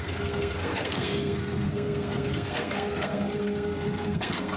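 Hitachi hydraulic excavator and a dump truck running, a steady heavy diesel drone with an on-and-off whine, while the excavator digs and loads soil. Scattered sharp knocks and clatter come from the bucket and falling soil.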